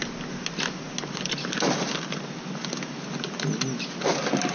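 Light, irregular clicks and small rattles of fishing tackle being handled, as soft-plastic lures and jig heads are sorted through. A few faint, high bird chirps come near the end.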